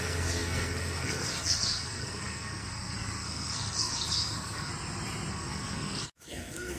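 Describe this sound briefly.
Outdoor ambience.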